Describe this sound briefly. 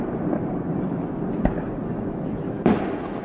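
Aerial display fireworks going off.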